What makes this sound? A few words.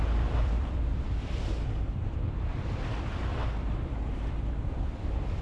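wind and water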